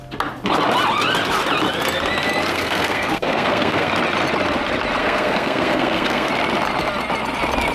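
Battery-powered ride-on toy tractor driving over gravel. From about half a second in, its electric motor gives a steady whine that rises slightly and then holds, under the crunch of its plastic wheels rolling across the stones.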